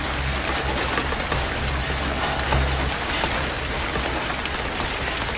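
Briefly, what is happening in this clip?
Steady rain falling, with many individual drops ticking close by.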